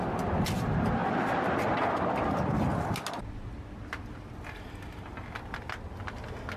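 Handling noise from fitting insulation covers onto copper water pipes: rustling and scattered sharp clicks over a steady background rumble. A little over two and a half seconds in it drops abruptly to a quieter background with only a few light ticks.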